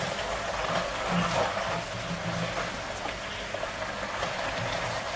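Stir-fried instant noodles and vegetables sizzling in a frying pan as they are turned with a silicone spatula, with a few light scrapes and taps of the utensils against the pan.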